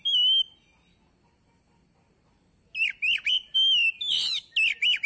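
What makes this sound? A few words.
magpie-robin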